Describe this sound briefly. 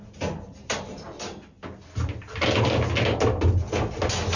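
Sauna stones clacking and knocking against each other and the stainless steel cage of an electric sauna heater as they are lifted out by hand.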